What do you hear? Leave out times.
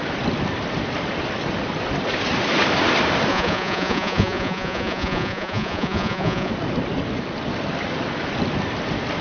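Ocean surf: a steady wash of waves breaking.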